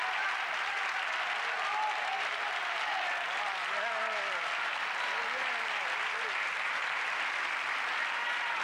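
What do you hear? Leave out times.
Studio audience applauding steadily, with voices heard over the clapping.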